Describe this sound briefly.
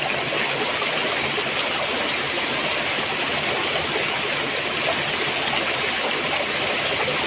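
Flowing water making a steady, even rush that does not change.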